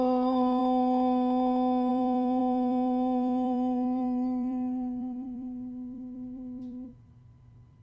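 A woman's voice chanting a single long om, held on one steady pitch in its closing hum. It fades and stops about six and a half seconds in.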